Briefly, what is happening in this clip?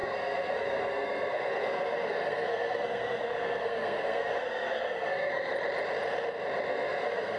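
Running sound of a radio-controlled Liebherr 741 bulldozer model on the move: a steady, engine-like drone that dips and rises in pitch several times as it works.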